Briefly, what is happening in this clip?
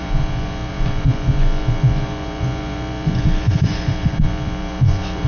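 Steady electrical mains hum from the sound system.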